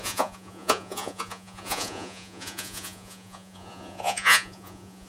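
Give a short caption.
Light clinks, knocks and scrapes of the oil burner's fuel pre-filter being unscrewed and handled over a metal drip tray.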